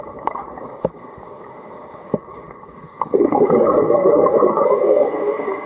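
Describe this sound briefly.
Scuba diver breathing through a regulator underwater.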